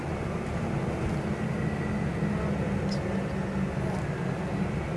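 Steady low rumble of a moving passenger vehicle, heard from inside its cabin.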